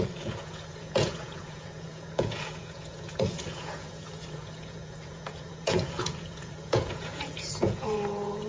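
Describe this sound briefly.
A wooden spoon and a black slotted spoon knocking and scraping against a non-stick pan as penne is tossed through a thick tuna sauce, with wet squelching of the pasta.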